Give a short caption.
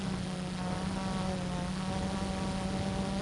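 Blade 350 QX quadcopter's brushless motors and propellers whining steadily in flight, heard from the camera on board; the pitch wavers slowly up and down as the motors change speed.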